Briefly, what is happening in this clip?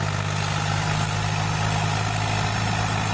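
Farm tractor's diesel engine running steadily while hauling a soil-loaded trailer stuck in mud.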